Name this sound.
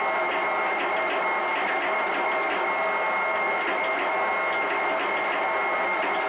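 forging press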